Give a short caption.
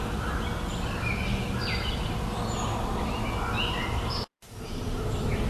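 Several forest birds chirping and calling over a steady background hiss, with a quick run of repeated notes in the later part.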